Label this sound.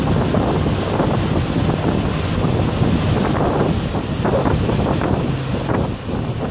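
pontoon boat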